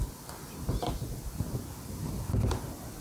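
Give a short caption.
Channel-lock pliers clicking and knocking against the bent metal of an RV compartment door opening as it is bent straight.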